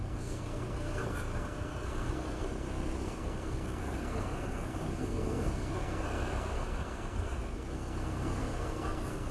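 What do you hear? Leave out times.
A 2008 Yamaha Grizzly 450 ATV's single-cylinder four-stroke engine running steadily under way on a dirt trail.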